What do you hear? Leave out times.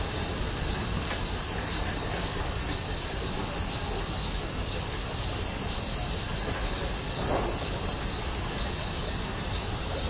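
Low, steady distant rumble of an Airbus A350-900's Rolls-Royce Trent XWB jet engines as it climbs away, with a constant high chirring of insects over it.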